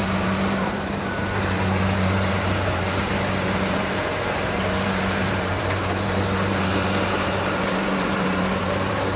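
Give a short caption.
Rice combine harvester at work cutting and threshing.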